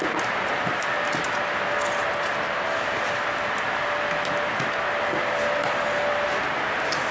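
Small, irregular plastic clicks and light scraping as a plastic opening pick is worked along the edge of a Samsung Galaxy Tab 3 tablet, prying its frame and clips apart. The clicks are scattered, a few close together about half a second in, over a faint steady hiss with a thin steady tone.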